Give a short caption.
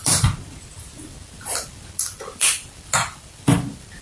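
Plastic K'nex rods and connectors clicking as they are snapped together by hand, with pieces tapping on a wooden tabletop.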